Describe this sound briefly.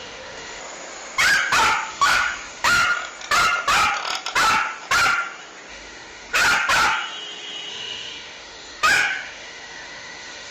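Small dog barking in sharp, high yips.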